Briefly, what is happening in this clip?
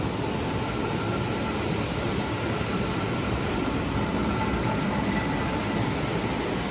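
Lionel O-gauge electric model trains running on three-rail track: a steady rumble of wheels and motors with a faint whine.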